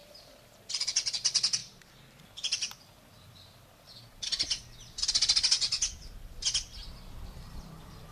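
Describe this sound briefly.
Birds chirping in short loud bursts.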